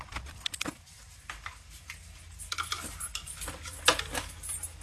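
Loose insulated copper wires, clipped from a wire harness, rustling and clinking against metal tools and small plastic parts as they are gathered up by hand, with irregular clicks and a sharper clack about four seconds in.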